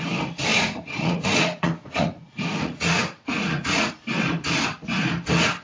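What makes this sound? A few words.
hand plane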